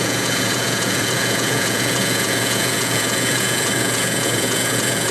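South Bend 10-inch Heavy lathe running with its tool taking a taper cut, fed by the compound rest: a steady, even machining noise with a high hiss from the cut.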